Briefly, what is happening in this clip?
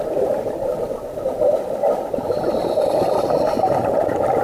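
Muffled underwater gurgling and water noise heard through a waterproof camera housing on a scuba dive, with the bubbling of the diver's breathing.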